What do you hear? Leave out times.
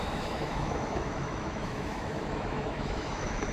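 Queensland Rail electric multiple-unit train running past below, with a steady rumble and its traction motors whining in a rising pitch as it gathers speed.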